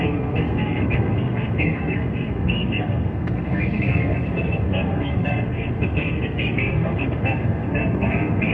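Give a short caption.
Steady road and engine noise inside a car's cabin while cruising on a highway, an even low rumble of tyres on pavement, with muffled talk from the car radio underneath.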